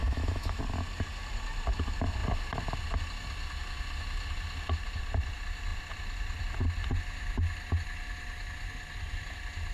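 Steady low rumble of a moving open-top bus and wind on the microphone, with irregular sharp knocks and thumps scattered through it, the loudest about three-quarters of the way in.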